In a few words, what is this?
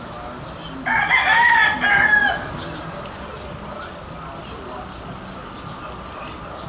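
rooster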